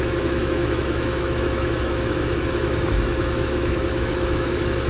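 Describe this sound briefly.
2001 York 2-ton air conditioner running steadily: an even mechanical hum with two held tones over a low rumble, unchanging throughout.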